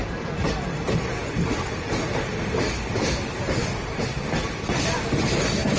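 Wheels of a moving passenger train coach clattering over the rail joints, heard from the open coach doorway. The clicks come irregularly over a steady rumble and grow quicker and louder in the last couple of seconds.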